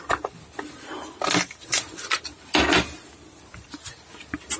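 Hands picking up and handling a subwoofer amplifier's circuit board: irregular light clicks and knocks, with louder knocks about one and a half seconds in and again around two and a half seconds in.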